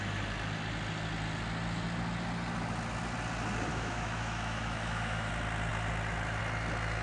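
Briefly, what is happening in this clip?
Diesel farm tractor engines working as the tractors drive over a maize silage pile to pack it down.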